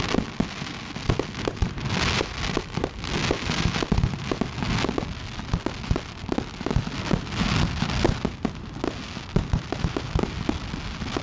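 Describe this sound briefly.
Fireworks display.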